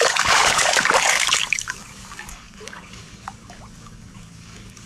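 Striped bass thrashing and splashing in shallow lake water while held by hand for release. The splashing dies away about one and a half seconds in, leaving faint drips and small sloshes.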